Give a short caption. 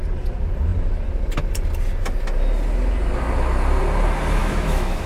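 Heavy truck's diesel engine running while it drives slowly, with a steady low rumble whose pitch rises and falls as it speeds up and slows.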